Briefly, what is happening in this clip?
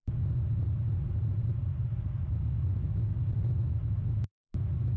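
Steady low rumble of a cruise ship's engines heard from a distance.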